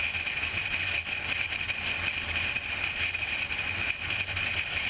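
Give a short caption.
Steady wind and tyre noise of a car cruising at highway speed, picked up by a GoPro mounted at the car's hood: an unbroken rushing noise with a low hum beneath it.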